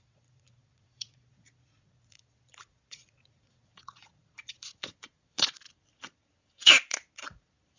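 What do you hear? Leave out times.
Slime being squeezed and kneaded by hand.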